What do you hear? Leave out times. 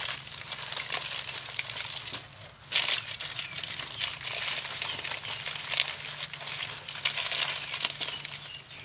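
Aluminium foil crinkling and crumpling as it is folded and pressed into a parcel by hand, in long bursts with a few short pauses.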